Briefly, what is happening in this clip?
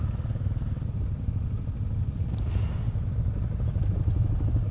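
Suzuki V-Strom's V-twin motorcycle engine running steadily as the bike rides over rough ground.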